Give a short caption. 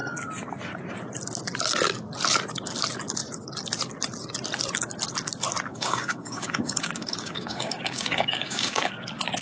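A dog chewing a raw turkey neck, crunching through the bone in irregular bites, with several sharper, louder cracks among the softer crunches.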